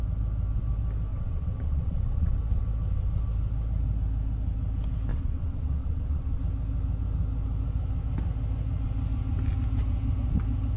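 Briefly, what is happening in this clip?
2010 Ford Mustang GT's 4.6-litre V8 idling steadily through a Flowmaster American Thunder exhaust, a deep even rumble heard from inside the cabin.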